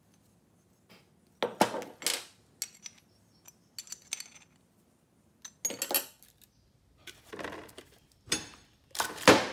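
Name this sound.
plastic bag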